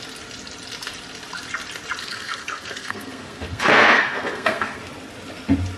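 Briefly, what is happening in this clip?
Eggs being cooked in a frying pan on a gas stove: scattered clicks and knocks of utensils and the carton, liquid egg whites poured into the pan, and a spatula stirring the eggs.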